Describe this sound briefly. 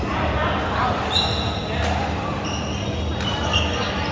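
Badminton play: racket strings hitting the shuttlecock again and again in sharp cracks, with players' footwork on the court floor, echoing in a large hall. A steady hum and background chatter from other courts run underneath.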